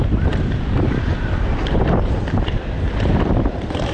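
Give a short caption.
Strong gusty wind buffeting the phone's microphone, a continuous rumbling rush that rises and falls.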